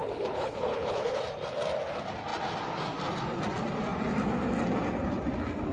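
F-35A fighter jet's single Pratt & Whitney F135 afterburning turbofan: loud, continuous jet engine noise as the jet flies past, its pitch slowly falling.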